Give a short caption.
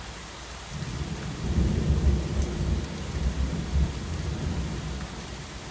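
A low rumble of thunder over steady rain.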